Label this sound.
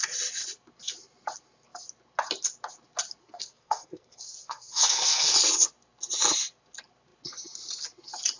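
slurping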